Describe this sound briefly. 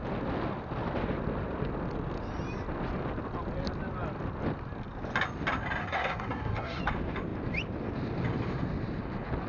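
Wind buffeting the microphone of a bicycle-mounted camera while riding.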